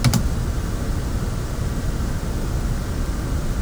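A few quick keystrokes on a computer keyboard at the start, then a steady low background hum.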